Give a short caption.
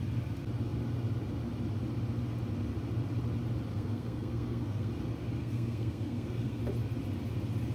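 Onions and whole spices sizzling in oil in a stainless steel pot, stirred with a wooden spatula that scrapes and knocks against the pot several times.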